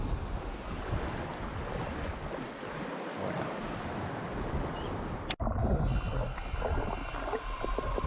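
Wind buffeting the microphone over small waves lapping on a sand cay in shallow water. About five seconds in, the sound cuts off abruptly and a different, muffled sound follows.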